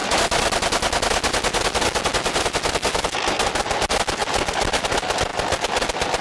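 Celebratory automatic gunfire: a long, unbroken stream of rapid shots, too fast and overlapping to count.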